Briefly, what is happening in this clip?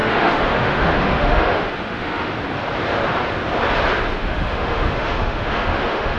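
ANA Boeing 777's twin jet engines roaring as the airliner decelerates on the runway after landing.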